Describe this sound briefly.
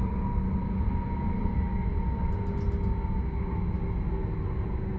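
Stadler RABe 515 "Mutz" electric multiple unit running on the rails, heard from the driver's cab.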